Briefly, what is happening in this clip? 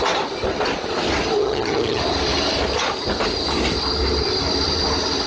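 Melbourne E-class tram passing close by through a curved track junction, its wheels rumbling over the rails with some clatter. The rumble is steady and loud.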